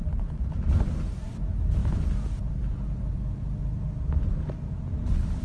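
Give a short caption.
Steady low rumble of a hybrid double-decker bus's drivetrain and road noise, heard from inside the upper deck.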